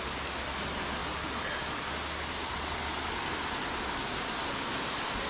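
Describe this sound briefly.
Steady rush of running water at the thermal spring pools, growing slightly louder.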